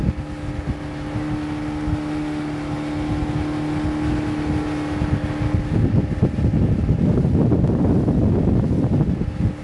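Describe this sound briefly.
Ski tow boat's engine running at a steady speed, with water rushing past.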